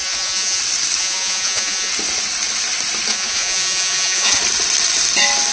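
Sliced onions sizzling in hot oil in a large aluminium pot, stirred with a perforated metal ladle, with the salt added to soften them faster. The ladle clinks against the pot a couple of times near the end.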